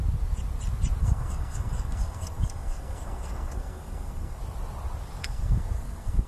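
Wind rumbling on the microphone, with a run of small quick clicks about half a second in and one sharper click near the end, from hands working the breech of a Cometa Fusion PCP air rifle.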